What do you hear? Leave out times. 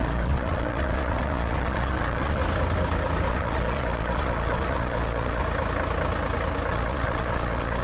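Mercedes-Benz Actros 1840 MP1 tractor unit's V6 diesel idling steadily.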